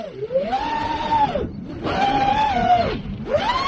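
FPV quadcopter's brushless motors and propellers whining under throttle, the pitch rising, holding and dropping off in surges: up about half a second in, down near the two-second mark, up again, down past three seconds, then climbing again at the end, with a rush of prop and wind noise.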